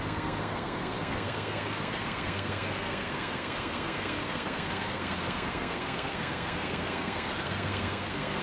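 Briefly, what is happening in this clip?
Rushing water of a mountain stream, a steady, even noise.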